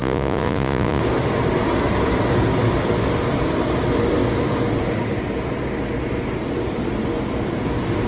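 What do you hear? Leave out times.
Taiwan Railway E500 electric locomotive (E501) and its six push-pull coaches pulling out and rolling past at close range.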